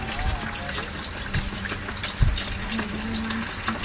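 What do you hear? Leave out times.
A thin stream of water falling into a plastic tub and splashing, with scattered small drips and splashes from a spinning miniature water wheel. A faint steady hum runs underneath.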